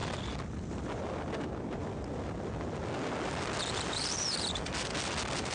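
Strong wind buffeting the microphone: loud, steady wind noise with a heavy low rumble.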